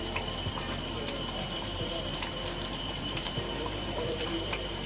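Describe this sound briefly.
Kuzhambu simmering in a pan on the stove: a steady bubbling hiss, with small taps and plops as steamed lentil balls are dropped into it one by one.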